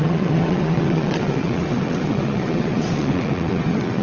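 Car engine running as the car is driven through snow, heard from inside the cabin over steady road and tyre noise. A steady engine hum stands out for about the first second, then fades into the road noise.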